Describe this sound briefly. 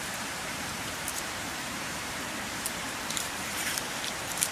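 A steady rushing hiss, with a few sharp clicks.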